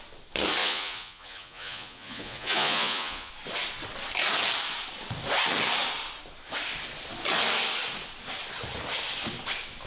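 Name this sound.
adhesive tape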